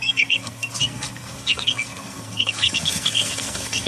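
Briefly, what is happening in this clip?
Domestic chicks peeping.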